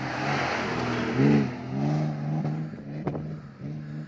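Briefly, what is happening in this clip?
Off-road 4x4 engine working hard up a sand dune.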